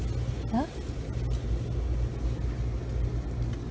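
Steady low rumble in the background, with one short spoken word about a second in.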